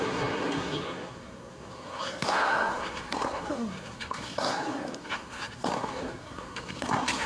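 Tennis rally on a clay court: the ball is struck by rackets about five times, a second or so apart, each hit a sharp crack. Several hits are followed by a player's short, falling grunt.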